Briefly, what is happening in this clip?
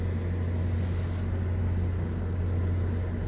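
Steady low engine drone that holds the same pitch and level, with a few faint brief hisses over it.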